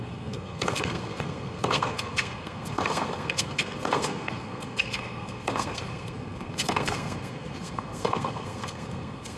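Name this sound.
tennis rally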